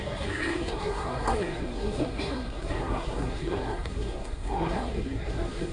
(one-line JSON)
{"title": "Berlin, Westend, Zentraler Omnibusbahnhof Berlin - waiting hall", "date": "2014-12-02 19:35:00", "description": "ambience of the crowded waiting hall of ZOB. People of many nationalities getting their tickets, checking in, waiting for their bus to arrive or maybe just sitting there having nowhere to go on this frosty evening.", "latitude": "52.51", "longitude": "13.28", "altitude": "50", "timezone": "Europe/Berlin"}